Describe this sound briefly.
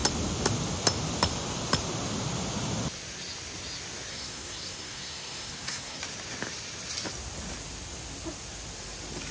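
A tent peg being hammered into gravel.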